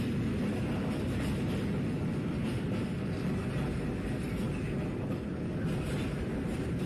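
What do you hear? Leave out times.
A long freight train of rail tank wagons passing close by: a steady rolling noise of steel wheels on the rails, with occasional clicks.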